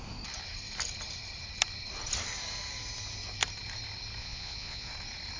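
Steady, high-pitched chorus of night-singing insects, with a few sharp clicks and a brief hiss partway through.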